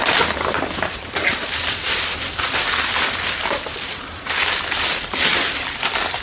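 Crinkling and rustling of a stout plastic bag being handled and opened, in irregular bursts.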